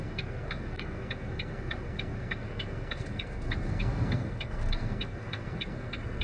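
Inside a semi truck's cab, the turn-signal flasher ticks steadily, about three times a second, over the diesel engine idling while the truck waits to pull out. The engine rumble grows louder about three and a half seconds in.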